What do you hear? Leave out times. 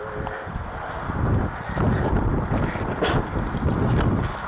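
Wind buffeting the camera microphone in a steady rumble.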